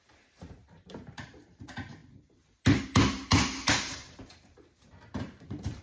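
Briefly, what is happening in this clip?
Knocks and rustling of hands working stiff cable and a screwdriver in a metal breaker panel enclosure.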